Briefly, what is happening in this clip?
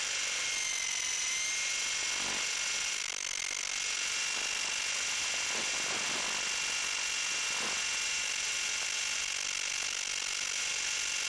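Electric RC helicopter's motor and drivetrain whining steadily in flight, heard from the onboard camera, with a high multi-toned whine over a rushing noise. The whine dips briefly in pitch a few times.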